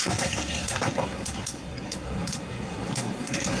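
Two Beyblade Burst tops spinning in a plastic stadium just after launch, with a steady low hum and repeated sharp clacks as they strike each other and the stadium.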